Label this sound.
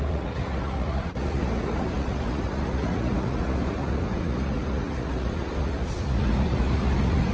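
traffic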